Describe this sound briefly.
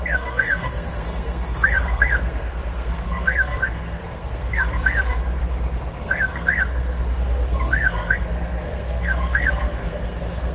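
Low, steady rumble of a 2TE10MK twin-unit diesel locomotive approaching.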